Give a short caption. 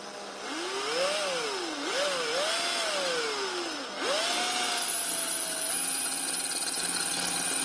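Electric drill with a masonry bit grinding a hole through a glazed ceramic tile.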